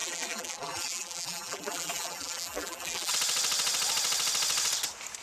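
Airsoft rifles firing on full auto: short rattling bursts of rapid clicks, then one longer unbroken burst of about two seconds starting about three seconds in.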